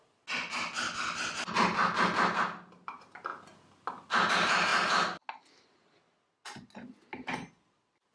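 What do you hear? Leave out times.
Metal hand tools scraping and rasping on the aluminium housing of a 1934 Vorwerk Kobold vacuum cleaner. It comes in two long stretches.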